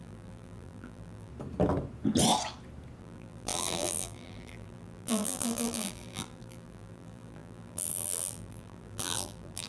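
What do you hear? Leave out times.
A boy coughing, gagging and spluttering in short, irregular bursts, struggling to get down a mouthful of Vegemite.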